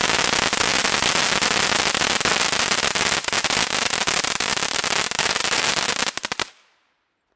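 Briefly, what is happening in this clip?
Small firework fountain burning.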